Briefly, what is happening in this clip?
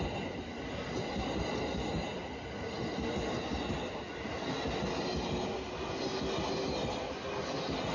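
JR East Shonan-coloured suburban electric train running past over a level crossing.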